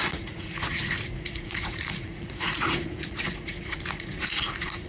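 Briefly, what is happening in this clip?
Clear glitter slime being squeezed, folded and kneaded by hand, giving irregular sticky clicks and crackles, over a faint steady hum.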